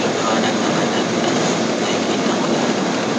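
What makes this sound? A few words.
noise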